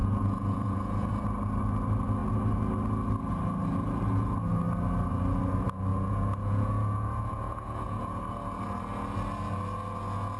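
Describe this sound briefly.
Race car engine heard from inside the open, stripped cockpit, running hard on track under sustained load.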